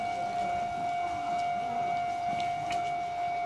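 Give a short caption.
Japanese level-crossing warning bell ringing as a steady high tone, signalling that a train is approaching.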